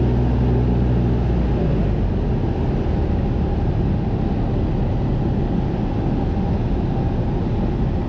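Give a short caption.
Piston engine and propeller of a small single-engine plane, heard from inside the cockpit, running steadily on final approach.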